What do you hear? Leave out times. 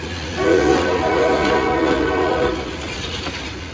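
Horn of an RP20BD genset locomotive sounding the grade-crossing pattern as a short freight train rolls past.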